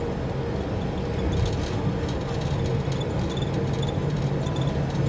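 Steady low rumble of moving road traffic, with a faint hum over it.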